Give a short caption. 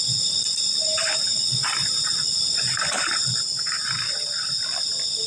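Night chorus of crickets and other insects, a steady high-pitched chirring in several tones. Over it, the rustle of tent nylon and a few sharp clicks of tent poles being handled and fitted.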